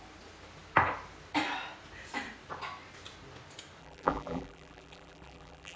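A handful of short, sharp clicks and taps at irregular intervals, the loudest about a second in and again just past four seconds.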